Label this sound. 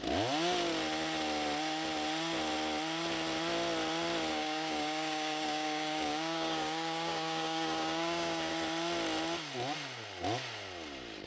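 chainsaw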